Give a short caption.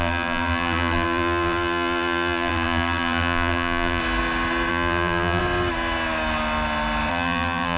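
Racing motorcycle engine at speed, heard from an onboard camera over rushing wind.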